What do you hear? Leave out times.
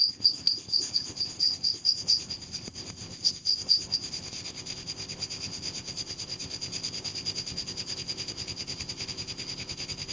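Wooden hand-drill spindle spun back and forth between the palms, grinding in the socket of a small fire board: a continuous rapid rubbing that builds the friction heat for a fire.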